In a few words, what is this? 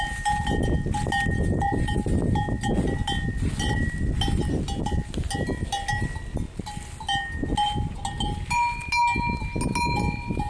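cowbell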